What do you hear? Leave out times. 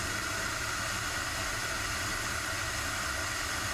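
Engine of a radio-controlled model MB-339 jet in flight, heard from a camera inside its cockpit: a steady high whine over a low rushing rumble, with no change in pitch or level.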